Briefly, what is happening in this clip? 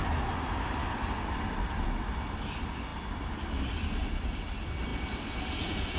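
Steady city road traffic with trams moving through a turnaround loop: a continuous low rumble of passing cars and rail vehicles.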